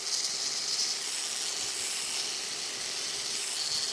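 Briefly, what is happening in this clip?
Handheld rotary micro-motor tool with a small burr bit grinding detail into carved wood: a steady high hiss that brightens and fades as the bit presses in and lifts off, over a faint steady motor hum.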